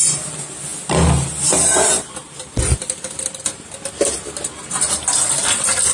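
Metal cooking vessels handled: a pressure cooker and a perforated steel steamer plate knock and clatter a few times, loudest at the start. Then thick tamarind pulp is poured through the perforated plate with a faint wet splatter near the end.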